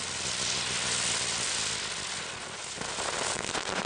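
Explode "Storm" ground-spinner firework spinning on the ground with a loud, steady hiss. About three seconds in it breaks into rapid crackling pops that grow denser, its unexpected finale effect.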